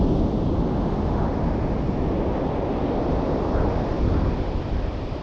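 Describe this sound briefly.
Sea surf washing on the shore under wind buffeting the microphone: a steady rushing noise with a deep rumble that swells and eases.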